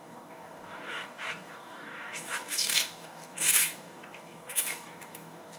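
Green tea noodles being slurped from chopsticks: a run of short sucking slurps, the loudest a little past three seconds in.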